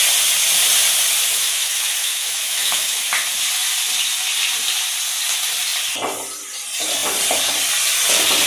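Chopped onions hitting hot oil in a metal kadhai with bay leaf and cumin, sizzling loudly from the moment they go in. About five and a half seconds in, a spatula stirs them against the pan while the sizzle goes on.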